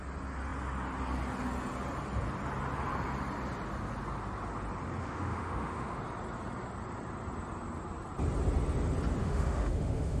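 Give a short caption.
Street traffic noise.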